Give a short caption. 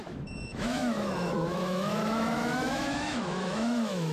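FPV quadcopter's motors and propellers whining, the pitch swinging up and down with the throttle.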